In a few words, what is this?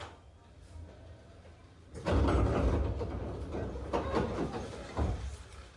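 train door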